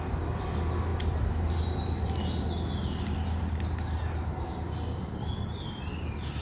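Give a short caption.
A cat eating fish from a dish, chewing and lapping with small clicks, while birds chirp repeatedly in the background.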